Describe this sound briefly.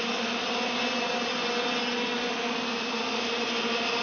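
Racing karts' two-stroke engines running at high revs on track, a steady buzzing drone whose pitch shifts only slightly.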